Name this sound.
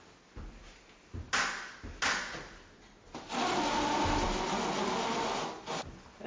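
drill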